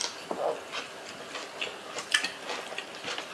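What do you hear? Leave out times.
Close-up eating sounds of people eating oxtail kare-kare and its vegetables by hand: chewing, biting and wet mouth clicks, irregular.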